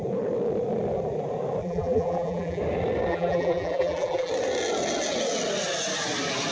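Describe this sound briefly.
HAL Tejas fighter's jet engine running at high power, first as a steady noise during the take-off run.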